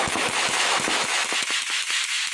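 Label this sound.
gatling gun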